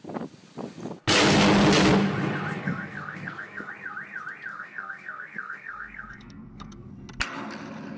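Crackling pops of a short-circuiting power line. About a second in comes a very loud blast lasting about a second, then an alarm warbles up and down for about four seconds, and a single sharp crack comes near the end.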